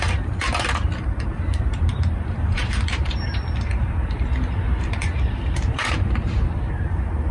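Cats chewing dry kibble out of an aluminium foil pan: irregular crisp crunches and clicks, the loudest about five and a half seconds in, over a steady low rumble.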